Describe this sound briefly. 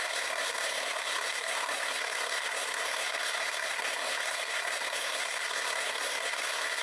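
A steady, harsh buzzing hiss at an even level that starts abruptly and cuts off abruptly.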